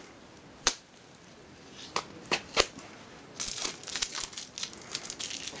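Tissue-paper packing crinkling in a plastic deli cup as it is handled: a few single sharp clicks in the first half, then a run of quick crinkling from about the middle on.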